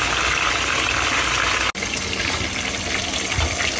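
Whitefish pieces frying in hot oil in a pot: a steady sizzle with fine crackling, cutting out for an instant about two seconds in.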